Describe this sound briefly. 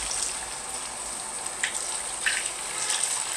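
Barber sink's hand spray hose running steadily as shampoo lather is rinsed from a head into the basin.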